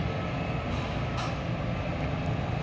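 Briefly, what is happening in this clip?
A construction vehicle's reversing alarm beeping in a steady repeating pattern over a low rumble of heavy machinery.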